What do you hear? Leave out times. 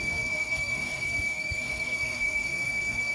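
Lathe boring tool cutting inside the bore of a spinning cast iron flange, the cut giving off a steady high-pitched whistle over the noise of the running lathe.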